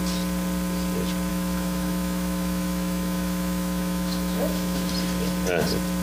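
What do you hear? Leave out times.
Steady electrical mains hum.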